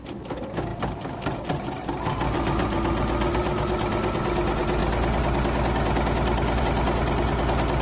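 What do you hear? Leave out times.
Domestic electric sewing machine stitching a seam through cotton fabric.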